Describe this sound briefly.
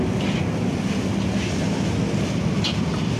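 Knife chopping seafood on a thick wooden chopping block.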